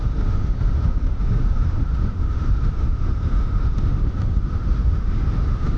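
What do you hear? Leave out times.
Wind buffeting the microphone over the Yamaha XTZ Crosser 150's single-cylinder engine running steadily at highway speed, near 120 km/h.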